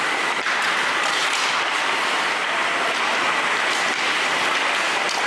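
Spectators clapping and cheering in an ice hockey rink, a steady dense noise.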